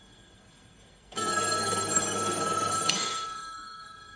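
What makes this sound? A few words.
pay phone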